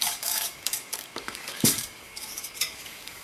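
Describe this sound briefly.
Parts of a CPU tower cooler handled and pulled apart: the black shroud lifted off the aluminium fin towers, making a string of clicks, light knocks and rattles.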